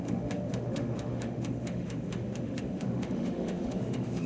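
Mechanical wind-up timer of a GE toaster oven ticking evenly, about four ticks a second, as it counts down after being set to about 20 minutes on bake, over a low steady hum.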